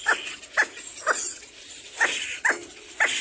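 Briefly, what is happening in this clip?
Little black cormorant chicks begging to be fed.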